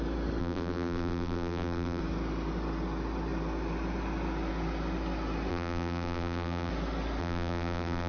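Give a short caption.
Bobcat E10 micro excavator's small diesel engine running steadily, growing a little louder as the machine moves closer.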